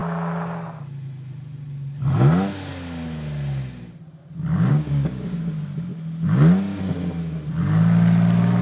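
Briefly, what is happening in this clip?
Jeep Wrangler's V6 through a Flowmaster American Thunder cat-back exhaust with an HP2 muffler, accelerating with the exhaust note rising steadily.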